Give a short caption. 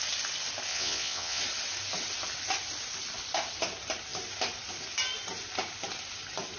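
Sliced shallots sizzling in hot sesame oil in a stainless steel kadai, stirred with a metal slotted spatula that clinks against the pan several times. The sizzle is loudest as the onions go in and slowly dies down.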